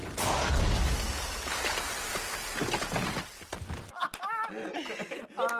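A sudden loud, noisy crash-like burst with a few knocks in it, lasting about three and a half seconds and cutting off abruptly. Men laughing follows near the end.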